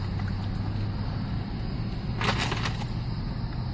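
A steady low hum inside a car cabin, with a brief crinkle of a paper food wrapper about two and a half seconds in.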